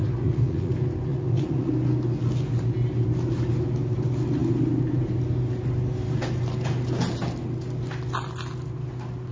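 Steady low hum of room air handling, with a few scattered small clicks and jingles of small hard objects being handled, the sharpest about eight seconds in.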